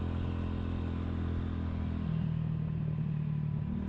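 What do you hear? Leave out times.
2007 Kymco 250cc scooter's single-cylinder four-stroke engine running under way.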